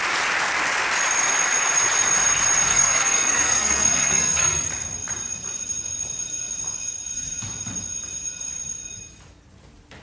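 Audience applause that dies away about halfway through, followed by quieter scattered footsteps and shuffling.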